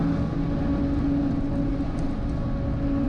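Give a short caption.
Tuned Abarth 595's turbocharged four-cylinder engine driven hard at speed.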